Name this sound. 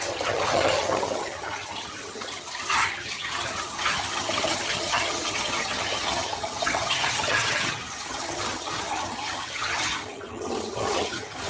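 shower spray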